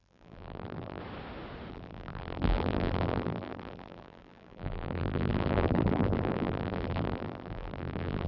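Ocean surf washing onto a shore, a steady rushing that swells and ebbs: it rises about two and a half seconds in, fades, then comes back stronger about four and a half seconds in.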